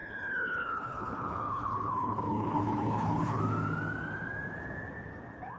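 Emergency vehicle siren on a slow wail: one long tone slides down over about three seconds, then climbs back up, over a steady low vehicle hum. Near the end a faster warbling siren starts.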